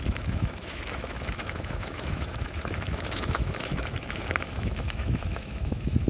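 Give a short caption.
Mountain bike rolling over a bumpy gravel track: a steady low rumble of tyres on gravel and wind on the microphone, with frequent quick rattles and knocks as the bike jolts over stones.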